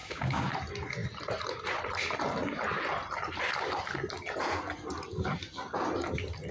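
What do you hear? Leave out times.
Pit bull eating boiled chicken wings from a steel bowl: irregular chewing and crunching on the bones, with small clicks and wet mouth sounds at an uneven pace.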